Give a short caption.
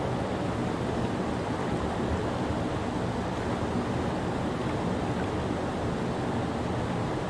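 Creek water cascading in whitewater over a low rock ledge: a steady, unbroken rush of falling and churning water.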